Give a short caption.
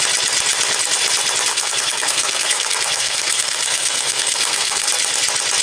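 Power hammer pounding a red-hot flat steel bar with rapid, evenly spaced blows, drawing the bar out longer and thinner.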